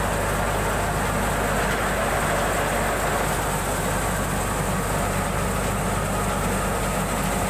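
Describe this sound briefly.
Tractor-driven wheat thresher running steadily: a loud, constant machine drone with the low hum of the engine under it.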